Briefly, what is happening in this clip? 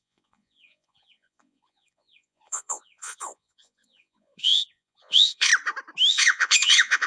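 Grey francolins calling.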